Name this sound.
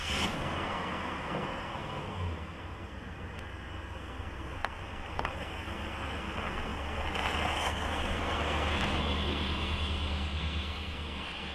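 vehicle engine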